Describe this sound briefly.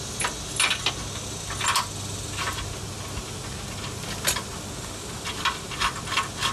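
Sharp metal clinks and taps of hitch mounting bolts and their pull-through wire being worked by hand against a steel truck frame: about ten irregular clinks.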